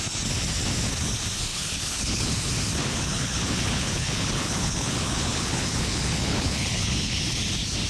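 Pressure washer spraying water: a steady, loud hiss of spray.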